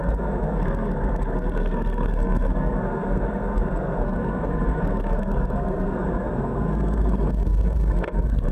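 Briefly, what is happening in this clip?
Steady rumble of wind on the microphone and tyre noise from a bicycle riding along paved paths, with a few light clicks and rattles.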